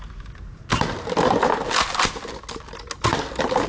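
Nerf Mega Magnus foam-dart blaster being primed and fired several times, a sharp crack or clack with each shot. Light cups clatter as they are knocked off the table.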